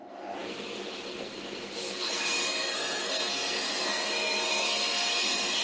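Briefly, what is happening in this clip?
Table saw starting up suddenly and running.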